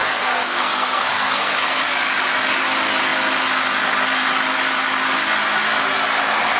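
A machine running with a steady, unchanging mechanical noise.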